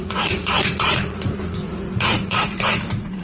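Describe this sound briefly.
Y-shaped vegetable peeler scraping the skin off a raw green banana in quick, uneven runs of strokes, with a few louder sharp knocks.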